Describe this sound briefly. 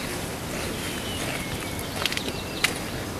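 Mountain gorilla biting and chewing celery stalks: a handful of short, sharp crunches.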